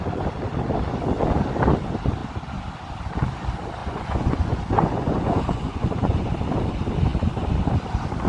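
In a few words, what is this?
wind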